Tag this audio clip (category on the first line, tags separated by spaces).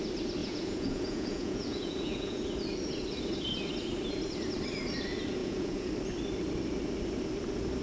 Soundscapes > Nature
artistic-intervention phenological-recording nature modified-soundscape natural-soundscape Dendrophone weather-data field-recording sound-installation raspberry-pi